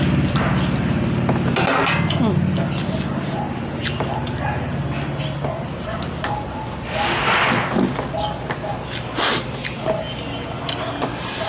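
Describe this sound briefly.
Eating at a table.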